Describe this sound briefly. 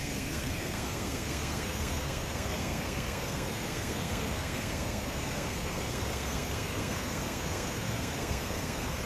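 Waterfall: a tall cascade of water falling down a rock face, a steady, even rush of water.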